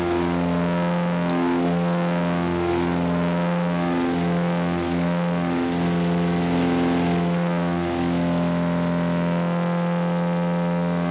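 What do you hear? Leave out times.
Small propeller plane's engine running at climb power, heard inside the cabin as a loud, steady drone with a regular throbbing pulse.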